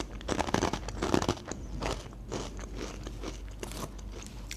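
Close-miked crunching of Khrustim squid-flavoured rye croutons being chewed, a run of irregular crisp crunches.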